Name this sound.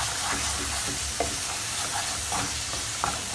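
frying food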